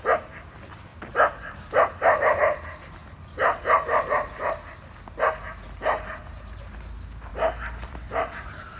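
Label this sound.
dog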